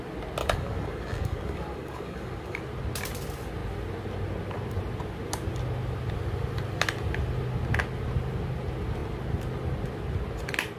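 Small screwdriver turning a screw into a plastic toy car's body, with scattered sharp clicks and knocks of the hard plastic parts being handled, over a steady low hum.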